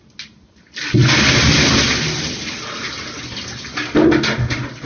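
A bucket of water dumped over a person's head: a sudden loud splash about a second in, then water pouring and splashing down and slowly fading. A second, shorter burst of sound comes about four seconds in.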